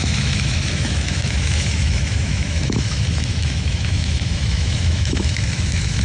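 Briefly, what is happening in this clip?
Oxtails sizzling on a charcoal kettle grill, a steady hiss over a low rumble, with scattered short clicks and knocks as the meat is handled.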